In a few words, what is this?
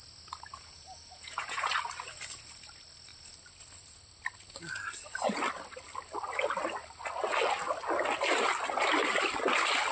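water splashing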